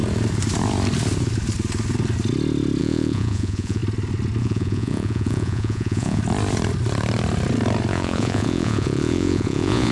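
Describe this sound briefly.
Pit bike's single-cylinder four-stroke engine running under load, revving up and down over and over as the throttle is worked.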